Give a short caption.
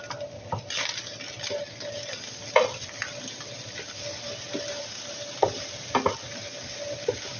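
Wooden spoon stirring chicken fried rice in a large skillet over the heat.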